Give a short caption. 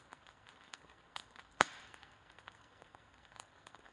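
Small campfire, lit with fir resin, crackling over a soft hiss.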